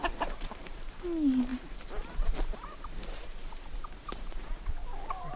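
Footsteps crunching over dry pine chips and straw in an uneven patter. Near the end a drawn-out, wavering high animal cry comes in.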